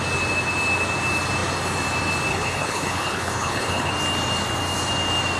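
Boatswain's pipe sounding one long, nearly steady high whistle: the call for piping a dignitary aboard as sideboys render honors. It plays over steady background noise.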